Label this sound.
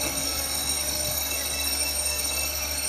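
crossing bell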